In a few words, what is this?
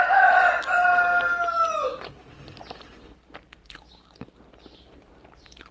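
rooster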